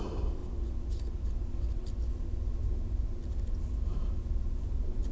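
A short breath at the start, then faint scattered metallic ticks of a HON66 Lishi 2-in-1 pick working the spring-loaded wafers of a Honda door lock, over a low steady hum.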